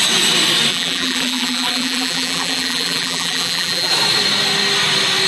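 Small electric-powered Depron foam model airplane in flight, its motor and propeller giving a steady high whine over a hiss. The pitch rises slightly about three and a half seconds in.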